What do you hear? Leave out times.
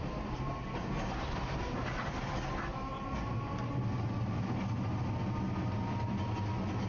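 Hakodate city streetcar running, heard from inside the car: a steady low rumble, with a thin motor whine that slowly rises in pitch as the tram gathers speed.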